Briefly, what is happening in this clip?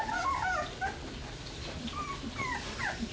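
A litter of two-week-old Leonberger puppies crying together in many short, overlapping, high cries; the pups are crying for their mother.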